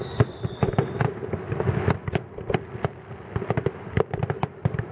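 Fireworks display: aerial shells bursting in a rapid, irregular string of bangs and pops, several a second, with a high whistle sliding down and fading about a second in.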